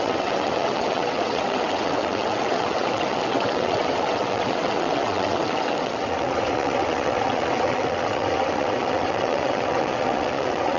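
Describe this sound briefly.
Creek water rushing over rocks.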